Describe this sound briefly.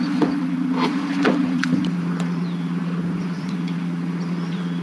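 A boat motor running steadily at trolling speed, a constant low hum.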